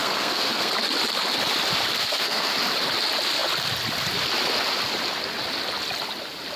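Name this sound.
waves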